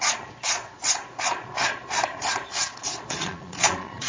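Hand nut driver turning a terminal nut loose on a generator's alternator to free the neutral-to-ground bond wire: a steady run of short scraping strokes, about three a second.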